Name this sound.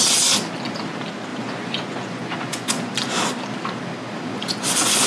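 noodle slurping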